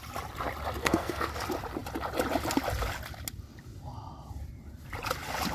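Shallow muddy water splashing and sloshing as a multi-pronged fish spear is jabbed into a drain and a speared fish thrashes in it. The splashing dies down about three and a half seconds in, then picks up again near the end.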